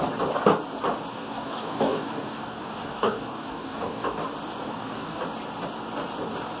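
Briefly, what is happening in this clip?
Dishes being washed by hand in a kitchen sink: water splashing while dishes and utensils clink and knock against each other and the basin.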